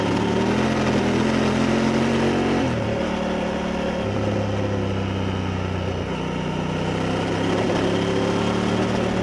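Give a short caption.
Honda Africa Twin's parallel-twin engine under way, its pitch climbing and falling again and again as the rider accelerates, changes gear and eases off.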